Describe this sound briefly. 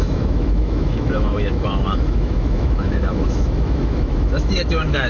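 Steady road and engine noise inside a car cruising at highway speed: a loud, low rumble with no breaks. Faint voices come and go over it.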